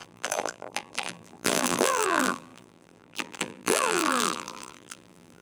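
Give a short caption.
Impact wrench zipping off 19 mm wheel lug nuts.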